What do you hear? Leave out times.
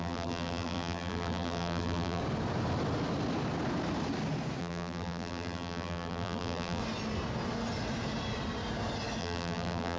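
Freight cars of a mixed freight train rolling past: a steady rumble of wheels on rail with wavering wheel squeal and clickety-clack over rail joints.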